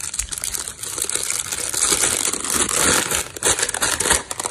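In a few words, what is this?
paper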